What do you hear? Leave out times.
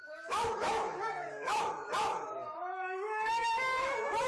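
Dogs howling along with an emergency-vehicle siren, in long, wavering, overlapping howls with brief pauses for breath.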